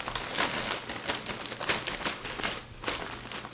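A Lay's potato chip bag crinkling as chips are shaken out of it: irregular rustles and crackles, loudest right at the start.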